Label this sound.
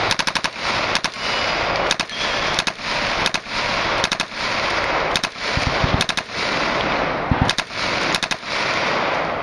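submachine gun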